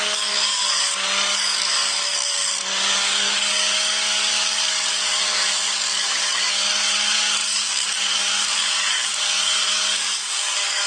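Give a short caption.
Electric power tool motor running at high speed on metal, its pitch dipping now and then as it is pressed into the work, over a harsh steady hiss.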